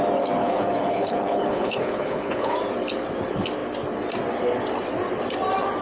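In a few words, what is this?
utensils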